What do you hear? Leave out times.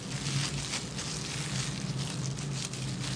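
Continuous crackling rustle of disposable plastic gloves and perm end papers being handled close by while hair is wound onto perm rods, with a low hum underneath.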